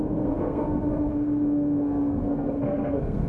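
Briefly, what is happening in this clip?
Running sound inside a JR 211-series electric multiple unit's motor car, heard as a steady rumble of wheels on rail.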